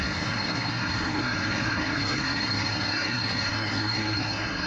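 Boeing 747 Dreamlifter's four turbofan engines running steadily: a continuous rush of jet noise with a thin high whine and a low hum.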